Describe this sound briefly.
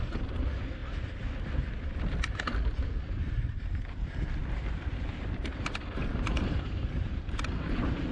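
Mountain bike ridden fast over a rocky dirt singletrack: a steady low rumble of wind buffeting the bike-mounted camera's microphone, broken by frequent sharp clicks and rattles as the tyres and bike go over stones.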